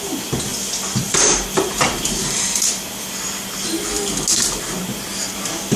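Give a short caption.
Irregular knocks and rattles as a toddler handles a kitchen oven door and a plastic ride-on toy.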